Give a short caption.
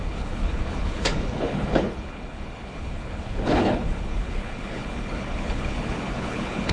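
Service truck's engine running steadily, with a few dull knocks and clunks as heavy truck tires are handled and loaded onto its rack.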